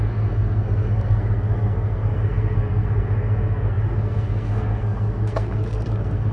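A steady low engine drone, with a couple of faint clicks about two-thirds of the way through.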